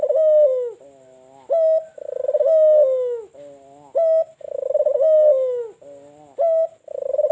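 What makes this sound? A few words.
dove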